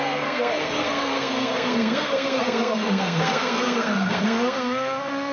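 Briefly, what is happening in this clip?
Renault Clio rally car's engine at high revs, its pitch falling and wavering as the driver brakes and downshifts for a corner.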